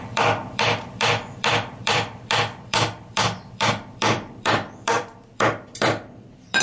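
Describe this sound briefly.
Hammer and machete blows on a wooden stick braced against a wooden bench.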